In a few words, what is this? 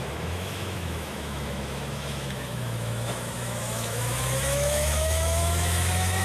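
motorcycle engine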